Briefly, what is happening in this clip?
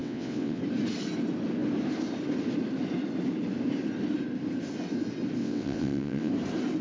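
BNSF intermodal stack train's cars rolling past with a steady rumble and scattered clicks of wheels over the rail joints.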